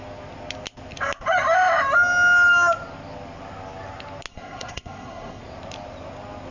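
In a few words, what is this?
rooster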